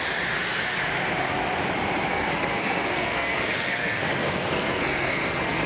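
Several go-kart engines running together as a pack of karts races past on an indoor track, a steady loud din with engine pitches shifting as they accelerate and lift.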